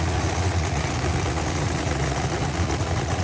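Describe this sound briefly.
Drag racing car engines idling steadily.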